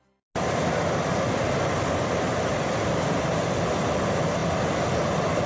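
Hot-air balloon propane burner firing: a loud, steady roar that cuts in abruptly about half a second in and holds for about six seconds, then drops away near the end.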